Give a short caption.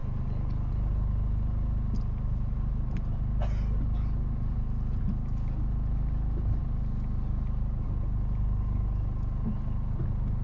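A fishing boat's engine running steadily with an even, low hum, and a few faint knocks over it.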